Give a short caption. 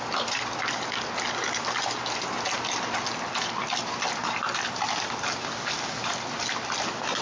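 Great Dane puppy chewing raw chicken backs, the bones crunching and cracking in an irregular run of sharp clicks.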